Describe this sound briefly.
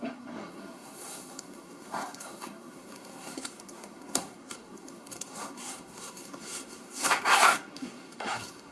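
A kitchen knife cuts raw chicken drumstick meat on a wooden cutting board: short scraping strokes of the blade and a few sharp taps of the knife against the board. A faint steady hum runs underneath.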